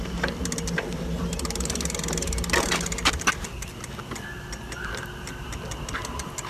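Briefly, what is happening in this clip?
Bicycle rolling over asphalt, its rear freewheel ticking rapidly while coasting over a low tyre rumble.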